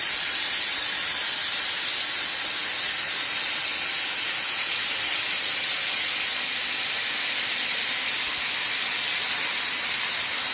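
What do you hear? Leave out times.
CNC plasma cutter's torch cutting steel plate: the arc and its compressed-air jet make a steady hiss.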